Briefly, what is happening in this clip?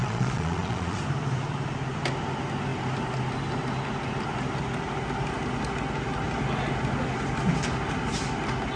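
Epson ink-tank printer running its long initial setup cycle, a steady mechanical hum and whir from its motor.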